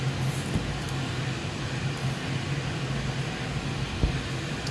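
A steady machine hum with an even hiss, like a fan running, with a soft low thump a little after four seconds in.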